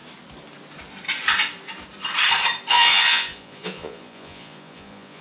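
Kitchen handling sounds while more flour is being fetched: three short rustling, scraping noises close together, then a single light knock.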